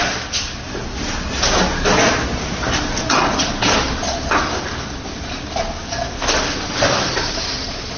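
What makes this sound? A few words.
handling noise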